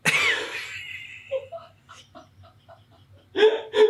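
A man bursts into a sudden, loud laugh that fades over about a second, then keeps laughing quietly in short, quick pulses, about five a second.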